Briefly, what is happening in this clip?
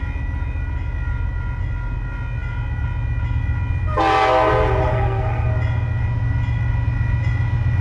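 Amtrak California diesel locomotive sounding its horn on approach.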